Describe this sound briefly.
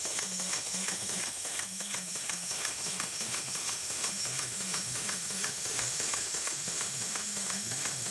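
Small brass twin-cylinder model vacuum engine, driven by a vacuum cleaner's suction through a hose, running fast and steadily: a rapid, even mechanical clatter over a constant hiss.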